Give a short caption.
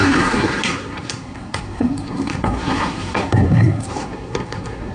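National juicer-blender's motor blending soaked dates with milk: its whine rises.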